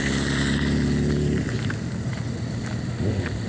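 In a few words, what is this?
vehicle engine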